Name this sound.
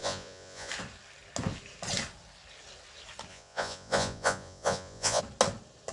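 wok spatula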